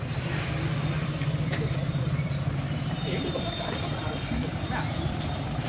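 A Toyota Fortuner SUV's engine running as the vehicle rolls slowly past, a steady low hum, with people's voices and a few short clicks around it.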